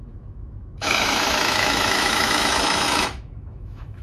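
Zupper EB-65C 18 V battery hydraulic cable cutter running under its trigger: a steady motor-and-pump whir that starts about a second in, holds for a little over two seconds and stops abruptly.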